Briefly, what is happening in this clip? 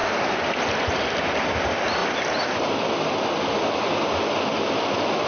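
River water rushing steadily over rocks in a shallow stream.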